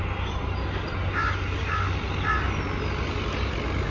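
Steady low outdoor background rumble, with three short faint beeping calls about half a second apart in the middle.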